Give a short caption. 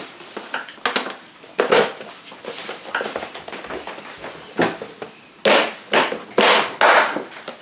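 Refrigerator dispenser control panel being pushed and seated into its recess in the door: a string of sharp clicks and knocks.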